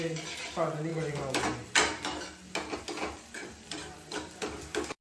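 A steel ladle stirring and scraping in a frying pan, with repeated clinks of metal on metal over a faint sizzle of onions frying in oil.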